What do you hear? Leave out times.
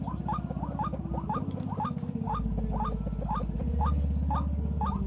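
White-breasted waterhen calling.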